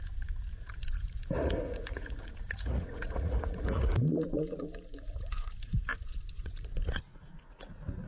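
Water sloshing and gurgling around an action camera held at the water's surface, with scattered clicks and knocks. About halfway through, a short pitched sound rises and holds for a moment.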